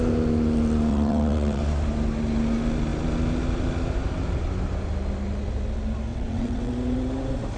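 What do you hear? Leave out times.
Honda NC 750's parallel-twin engine under way on a mountain climb, its pitch rising and falling as the throttle opens and closes. Heavy wind rumble on the handlebar-mounted microphone.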